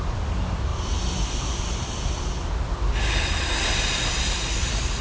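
A woman taking one full deep breath: a soft breath in from about a second in, then a longer, louder breath out from a little past halfway. A steady low rumble runs underneath.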